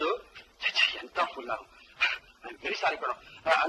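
Film dialogue: a man speaking excitedly in short, rapid bursts.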